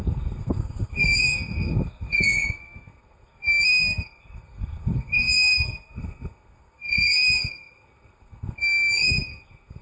The sound of a squeaky gate (some wind sounds from 1/3 way through) ends with gate crashing closed